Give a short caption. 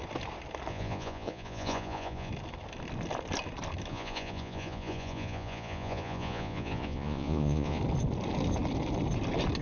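Mountain bike tyres rolling over loose gravel on a downhill track, with the bike rattling and clicking over stones.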